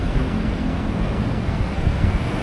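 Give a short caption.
Heavy typhoon rain and wind, a loud, steady rushing noise with a low hum underneath.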